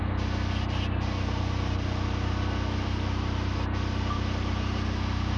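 Steady, unchanging low hum of an idling car engine.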